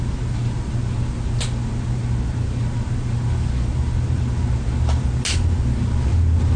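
A steady low hum, with one sharp click about one and a half seconds in and a pair of clicks near six seconds, the second of them the loudest.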